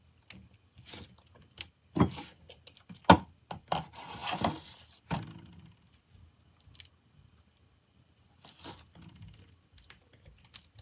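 Homemade glue-and-detergent slime being stretched, pulled and squished by hand over a bowl: soft sticky handling noises in irregular bursts, with sharper clicks, the loudest about three seconds in, and a quieter stretch past the middle.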